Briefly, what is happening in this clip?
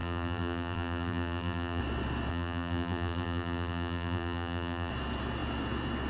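2001 York central air conditioner's outdoor condensing unit running: the steady rush of air from the condenser fan over a low steady hum.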